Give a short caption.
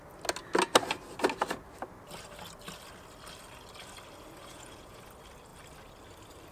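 Petrol poured from a plastic canister into a lawn mower's fuel tank: a faint, steady trickle.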